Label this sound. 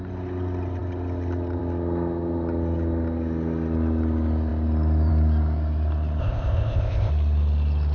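machine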